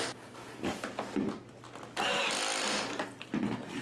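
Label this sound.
cordless drill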